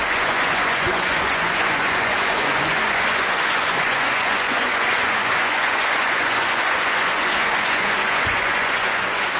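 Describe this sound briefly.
Concert audience applauding, a dense, steady clapping.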